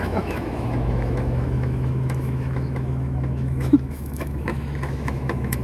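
A car engine idling steadily, with a few light clicks and a short squeak just before four seconds in.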